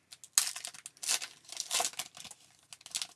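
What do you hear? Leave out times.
A foil hockey card pack wrapper being torn open and crinkled in the hands.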